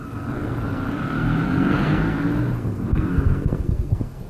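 A low rushing noise swells and fades, peaking about two seconds in. It is followed by a scatter of short, sharp thumps and knocks from a handheld microphone being handled and carried.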